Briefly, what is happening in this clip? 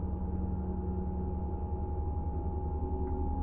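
Low ambient soundtrack drone: a deep, steady rumble under held tones.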